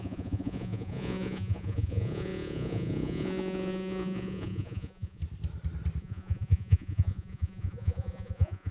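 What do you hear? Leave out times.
Dirt bike engine running and revving up and down at low trail speed, with knocks and clatter from the bike working over rough ground.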